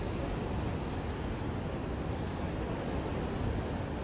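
Steady low rumble of busy city street noise, mostly traffic. There is no guitar or singing.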